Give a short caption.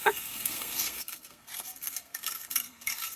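Light clinks, taps and rubbing of steel bowls and utensils as hands work in a steel bowl, scattered irregularly.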